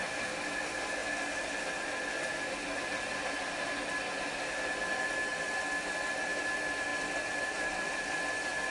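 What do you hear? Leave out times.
Thermomix running steadily, puréeing toasted onion with water and a stock cube into a sauce: a steady motor sound with a high hum.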